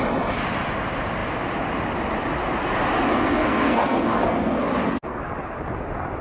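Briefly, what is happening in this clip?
Lockheed Martin F-22 Raptor's twin F119 turbofan engines passing.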